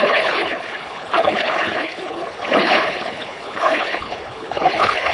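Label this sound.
wading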